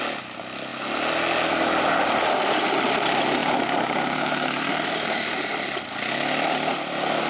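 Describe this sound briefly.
Hammerhead 250cc go-kart engine revving hard and easing off in repeated surges as the kart drifts on loose gravel.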